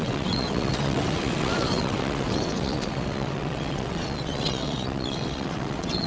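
Steady seaside background noise with small birds chirping now and then, short high calls scattered through it.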